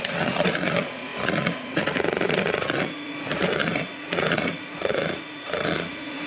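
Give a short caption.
Electric hand mixer running with twin wire beaters, whipping egg whites with powdered sugar into a glaze.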